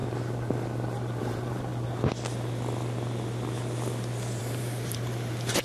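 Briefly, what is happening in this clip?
Kitten purring steadily, close to the microphone.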